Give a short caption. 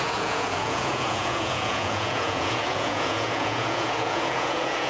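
A field of dirt late model race cars running flat out around a dirt oval: their V8 engines blend into one steady, dense drone, with several engine notes wavering up and down as cars pass.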